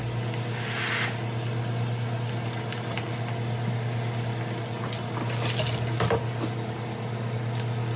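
Breaded zucchini sticks frying in a pot of hot oil, a steady bubbling sizzle over a low constant hum. A few sharp clicks come about five to six seconds in, as fried pieces are lifted out onto a plate.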